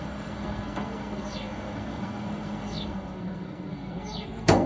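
A bird repeats a short falling whistle about every second and a half over a steady low hum. Near the end comes a sharp double knock from the car's body, the loudest sound.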